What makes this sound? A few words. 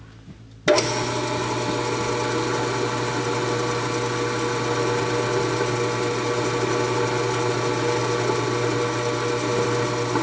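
milling machine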